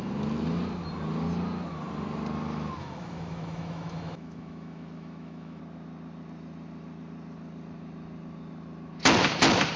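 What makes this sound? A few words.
APC engine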